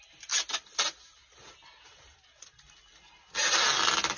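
Packing tape pulled off its roll and across a cardboard box: two short rasps about half a second and a second in, then a loud screech of tape unrolling for about a second near the end.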